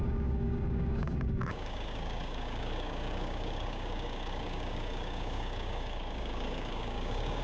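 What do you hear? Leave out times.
Kioti RX7320 tractor's diesel engine running as the tractor is driven.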